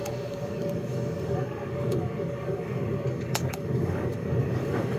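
Steady low rumble and hum, with a few light clicks as a flat ribbon cable is handled and seated in its circuit-board connector, the sharpest about three and a half seconds in.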